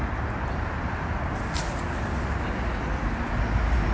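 Steady background road traffic noise. A vehicle's low rumble grows louder near the end, and there is one faint click about two seconds in.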